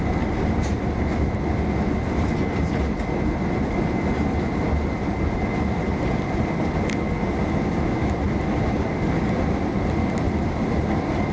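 Cabin noise of an Airbus A350-941 rolling out on the runway after landing: a steady rumble from the wheels and the Rolls-Royce Trent XWB engines, with a thin steady whine and a few faint clicks.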